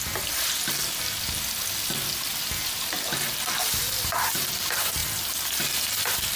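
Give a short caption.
Pork pieces sizzling steadily as they fry in oil in a nonstick frying pan, stirred with a spatula that clicks and scrapes against the pan now and then.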